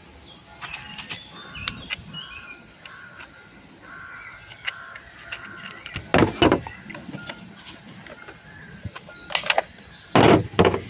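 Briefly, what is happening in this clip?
Hard plastic and metal clicks and knocks as a 3D-printed dovetail side mount is handled and fitted onto the side of an airsoft AK.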